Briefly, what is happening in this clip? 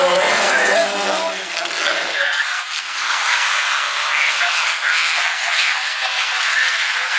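Several sport compact race cars running on a dirt oval, their engines revving up and down through the corners.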